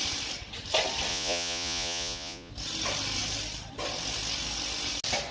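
Rapid metallic ratcheting, typical of ratchet spanners tightening the couplers on steel scaffold tubes. It runs in stretches of one to two seconds with short breaks between them, with workers' voices underneath.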